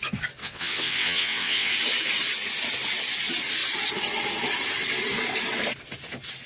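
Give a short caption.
A stiff brush scrubbing a foamy ceramic sink drain stopper in quick strokes.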